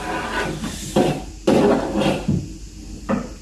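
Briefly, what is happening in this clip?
Steel front wing of a 2018 Ford Fiesta popping and clicking as a paintless dent repair rod pushes the dent out from behind, the metal moving under tension. It is a series of about six sharp knocks.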